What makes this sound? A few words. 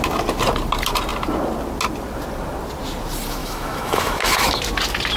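plant pot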